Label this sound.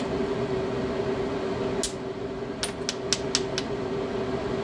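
hammerstone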